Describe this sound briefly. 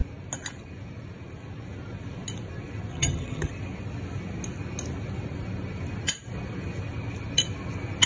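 Metal fork stirring avocado salsa in a bowl.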